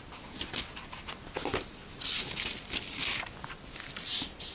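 Thin Bible pages being turned by hand: faint paper rustles and crinkles. A couple of soft ticks come first, then several quick page-flip swishes from about two seconds in.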